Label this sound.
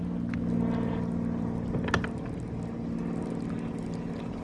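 motorboat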